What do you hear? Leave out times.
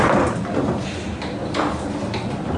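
Foosball table in play.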